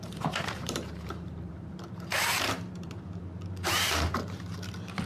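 Cordless drill/driver spinning in two short bursts, about half a second each, at roughly two and three and a half seconds in, driving the receptacle's silver neutral terminal screws down onto the white wires. Light clicks of the wires and receptacle being handled come before.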